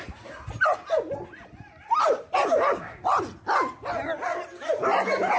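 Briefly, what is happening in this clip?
Several dogs barking and yipping while play-fighting: short sharp calls in quick succession.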